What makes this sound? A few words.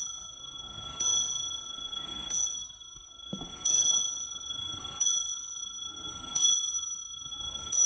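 clock bell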